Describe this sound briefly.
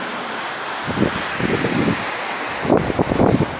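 Wind buffeting the camera's microphone in irregular gusts over a steady background hiss.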